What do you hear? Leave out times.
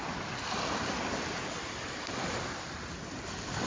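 Small waves breaking and washing up a sandy beach.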